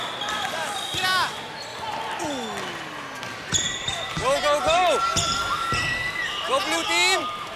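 A basketball bouncing on a concrete court, with sneakers squeaking in quick bursts as players run and cut.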